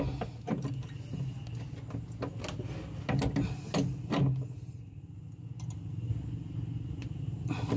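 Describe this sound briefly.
Hand tools clicking and knocking against metal, in scattered irregular strikes, during work on a van's clutch hydraulics. A steady low hum runs underneath.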